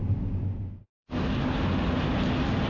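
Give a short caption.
John Deere S680 combine harvesting corn: a steady mechanical din with a low hum from the header.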